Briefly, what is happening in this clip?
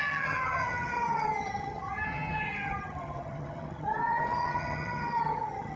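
Cats yowling in a territorial standoff.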